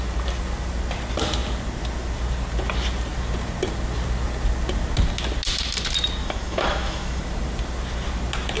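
Irregular small clicks and light clatter of parts being handled at a Kawasaki Ninja 400 throttle body, with a quick cluster of clicks about five and a half seconds in, over a low steady hum.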